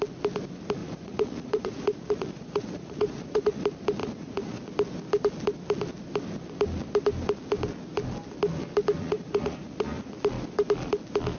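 An uneven run of sharp clicks, several a second, each with a short ring, over a steady background noise, with a few dull low thuds in the second half.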